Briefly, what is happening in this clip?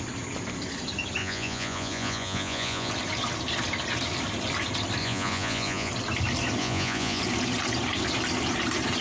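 Small electric bilge pump running with a low hum while water trickles and drips.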